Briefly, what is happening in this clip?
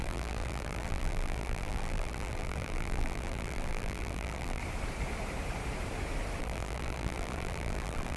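A steady, loud hiss of noise covers everything.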